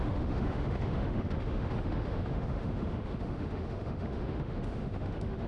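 Wind rushing over the microphone of a motorcycle riding at highway speed, with the Honda Transalp 700's V-twin engine and tyre noise underneath.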